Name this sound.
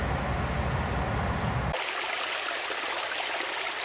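stream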